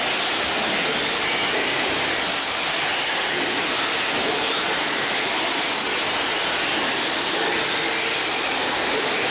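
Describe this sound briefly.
Several radio-controlled racing trucks running on a dirt track: a steady, dense hissing whir of motors and tyres with no breaks.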